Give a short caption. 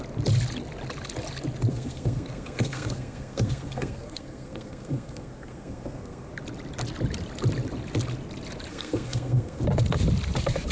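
A hooked fish being reeled in to a sit-on-top kayak: fishing reel winding, with water splashing and scattered knocks against the kayak.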